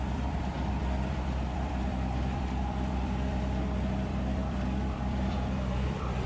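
Tracked rice combine harvester's engine running hard under load as the machine tries to climb out of deep mud onto a bank. It revs up right at the start and holds a steady, loud note, easing briefly near the end.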